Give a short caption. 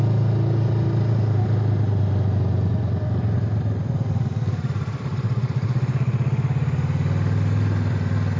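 Motorcycle engine running at low speed, its note rising and falling slightly with the throttle as the bike is ridden through slow turns.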